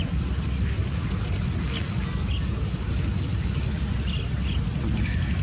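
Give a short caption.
Outdoor field ambience: a steady low rumble of wind on the microphone and a faint high insect trill, with a few short chirps and scattered light clicks.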